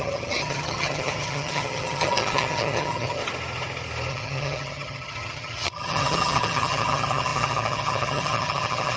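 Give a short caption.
Diesel engines of a Swaraj 744 tractor and a JCB backhoe loader running together, the engine speed stepping up and down several times as the loader lifts and carries a bucket of soil to the trolley.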